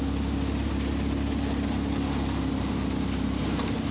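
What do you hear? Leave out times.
Tractor-mounted multicrop thresher running steadily: a constant low engine hum under a continuous mechanical rush.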